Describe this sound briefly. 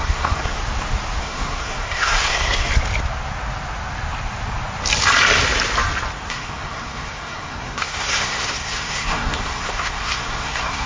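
Hot water sloshing and dripping as blanched cauliflower florets are scooped out of a large pot with a perforated steel ladle, in several separate splashy bursts.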